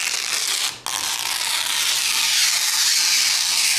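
Protective plastic film being peeled off the face of an LED light bar: a steady crackling tear, broken briefly about a second in, then running on.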